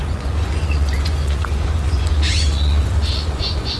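California scrub jay calling: one harsh high burst about halfway through, then a quick run of short calls near the end, over a steady low rumble.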